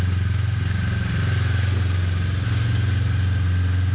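Yamaha snowmobile engine running steadily, a deep even hum that holds one pitch with no revving.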